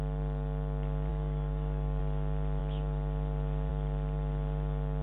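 Steady electrical mains hum, an even low buzz with a few faint small clicks over it.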